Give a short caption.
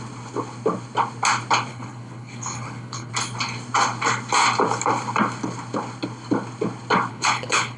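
Location sound of raw chase-scene film footage playing back: irregular knocks, clicks and clatter over a faint steady low hum.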